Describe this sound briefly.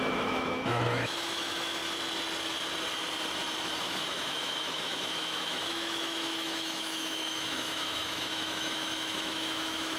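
A series of electric woodworking power tools, saws and sanders, running on teak strips.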